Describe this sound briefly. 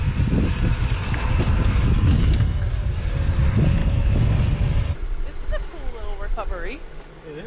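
Vehicle-mounted electric winch running under load as it drags a disabled side-by-side up a sandstone slope: a steady whine over a low rumble, which breaks off and starts again abruptly several times.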